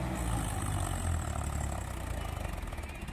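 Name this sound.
tractor engine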